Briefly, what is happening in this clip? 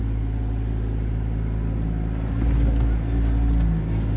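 Compact tractor engine running steadily as the front-loader bucket is tipped.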